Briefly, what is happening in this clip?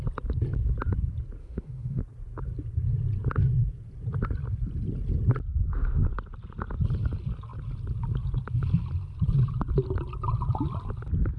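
Water sound picked up by a camera held underwater: a dense, muffled low rumble of moving water, with frequent small clicks and knocks.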